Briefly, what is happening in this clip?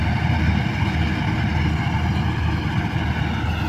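Combine harvester engine running steadily under load while cutting the crop: an even, unbroken drone with a strong low rumble.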